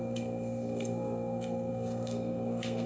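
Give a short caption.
A person chewing food with small wet mouth clicks and smacks scattered irregularly, over a steady electrical hum.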